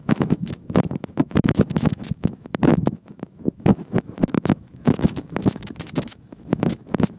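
Handling noise from a tablet's built-in microphone being rubbed and knocked while it is carried at a run: an irregular string of scratchy scrapes and knocks.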